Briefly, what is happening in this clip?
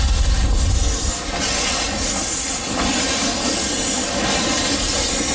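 Narrow-gauge steam locomotive blowing off steam, a steady rushing hiss with a low rumble underneath that comes and goes.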